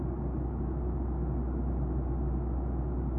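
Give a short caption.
Steady cabin noise inside a Boeing 737-900ER in descent: the drone of its CFM56-7B engines and the airflow over the fuselage, with a low steady hum underneath and a few faint clicks.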